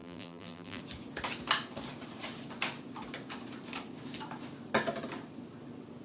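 A puppy nosing and mouthing at a cardboard beer case on a vinyl floor: scattered knocks, scrapes and clicks, the loudest knock about four and a half seconds in.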